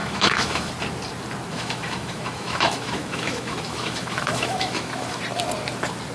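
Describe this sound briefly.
Puppy eating dry kibble off a concrete floor: a few scattered crunches and clicks.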